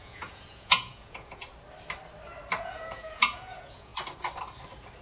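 Irregular sharp metal clicks and clinks of hand tools and parts being handled at a car's bare wheel hub and brake assembly, about seven or eight in all, the loudest about a second in.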